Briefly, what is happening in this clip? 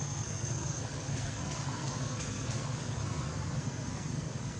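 Steady low background noise, unchanging in level.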